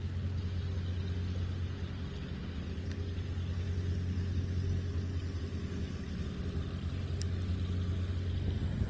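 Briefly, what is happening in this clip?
A steady low engine hum that holds one pitch.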